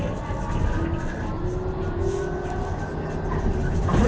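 Trolleybus in motion, heard from inside: the electric traction motor's whine, rising and falling a little in pitch, over the steady low rumble of the ride.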